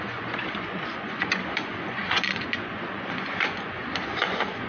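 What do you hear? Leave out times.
Scattered light clicks and taps of a homemade toy combine harvester model being handled, its parts moved by hand.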